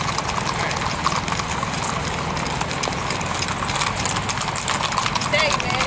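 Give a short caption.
Hooves of gaited horses clip-clopping on an asphalt road, a steady run of hoofbeats, with people talking in the background.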